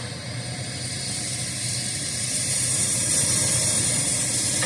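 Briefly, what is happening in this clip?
Brazing torch flame hissing steadily as it heats a copper return bend on a cooler coil to braze a refrigerant leak. It starts quiet.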